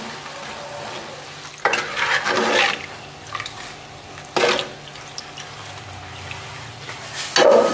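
A metal skimmer scooping fried sesame balls out of a wok of hot oil: the oil swishes and sizzles faintly, and the metal scrapes against the wok. A short knock comes midway and a louder one near the end.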